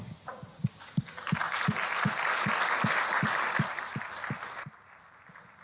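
Audience applause, with a regular low thump about three times a second running through it; the applause stops suddenly about five seconds in.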